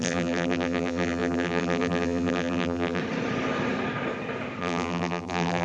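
Steady mechanical hum of background machinery, with a constant low tone and a faint higher whine over an even noise.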